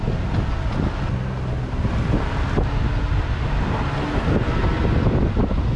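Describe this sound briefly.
2017 Toyota Tacoma pickup driving downhill on an off-road track, with steady engine and tyre noise and wind buffeting the microphone.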